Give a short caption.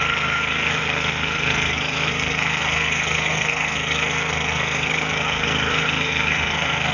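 Fire hoses spraying water with a loud, steady hiss, over the steady hum of an engine running, most likely the pump that feeds the hoses.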